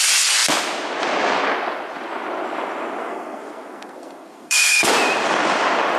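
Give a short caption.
Whistle-salute firework rocket.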